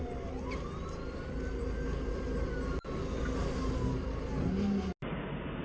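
A forklift engine running steadily, with a single slow whine that rises and then falls over it for about four seconds. About four and a half seconds in, the sound cuts to a quieter engine running.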